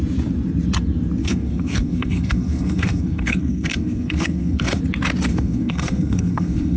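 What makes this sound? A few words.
hoof rasp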